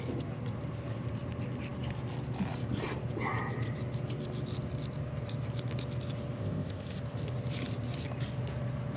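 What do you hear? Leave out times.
Knife scraping and cutting through fish while filleting snapper, a run of short irregular scrapes and clicks over a steady low hum.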